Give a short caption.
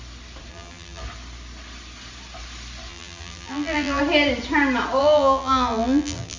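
Ground beef cooking faintly in a skillet while a spoon stirs it, with a few light clicks of the spoon against the pan.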